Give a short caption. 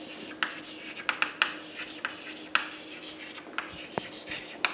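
Chalk writing on a chalkboard: short, irregular taps and scratches as each letter is stroked on.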